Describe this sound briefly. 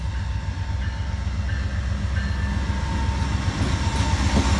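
Amtrak GE P42DC diesel locomotive leading a passenger train as it approaches and passes, its engine rumble growing steadily louder. Brief high-pitched squeals come several times from the train.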